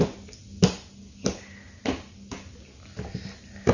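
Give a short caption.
Sticky slime clicking and popping as it is pressed, squeezed and pulled off a hard tabletop.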